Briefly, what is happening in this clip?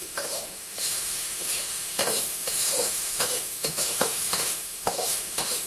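Diced tomato and minced garlic sizzling in oil in a wok, with a metal spatula scraping and clinking against the wok over and over as it is stirred.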